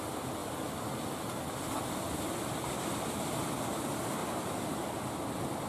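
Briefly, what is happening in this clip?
Ocean surf breaking and washing onto a beach, a steady wash of noise with no let-up.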